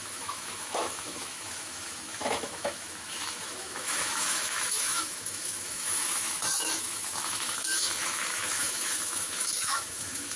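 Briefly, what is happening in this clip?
Bok choy frying in a wok with a steady sizzle, while a metal spatula scrapes and clinks against the pan as the greens are tossed.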